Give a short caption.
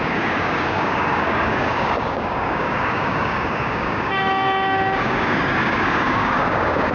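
Three blasts of a train horn, each one steady single-pitched tone.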